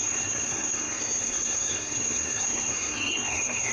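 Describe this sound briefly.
Steady high-pitched drone of crickets or other insects.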